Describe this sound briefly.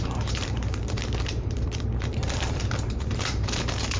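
Plastic packaging crinkling and crackling in quick irregular bursts as a small item is worked out of its wrapper by hand.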